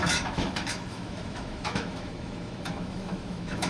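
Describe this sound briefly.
Sheet-metal furnace access panel being fitted back onto the cabinet, making scattered clicks and knocks. Under it, the steady hum of the gas furnace's blower running on after the heat call has been cut, cooling the furnace down.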